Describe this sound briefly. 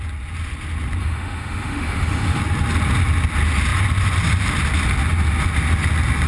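Wind rushing and buffeting over the camera's microphone from the fast airflow of a speedgliding flight: a loud, deep rumble with hiss on top.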